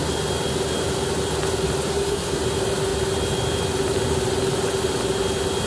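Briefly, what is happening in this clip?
PowerSpout micro-hydro turbine running: a steady hum over a constant rushing noise.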